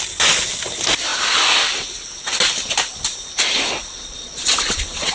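Footsteps pushing through jungle undergrowth and leaf litter: leaves rustling and brushing past, broken by irregular sharp cracks and snaps.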